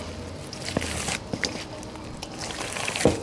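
Gloved hands kneading raw ground-meat meatloaf mixture in a stainless steel bowl, faint, with one sharp knock about three seconds in.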